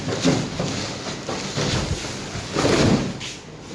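Cardboard on cardboard: a large boxed telescope scraping and bumping against the sides of a corrugated shipping carton as it is pulled out, a series of short scrapes and knocks with the loudest about three seconds in.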